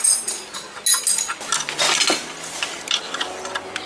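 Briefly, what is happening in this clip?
Spanner turning the exhaust manifold nuts on an Isuzu 4JB1 cylinder head.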